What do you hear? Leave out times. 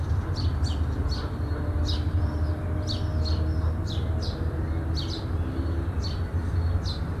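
Birds chirping outdoors.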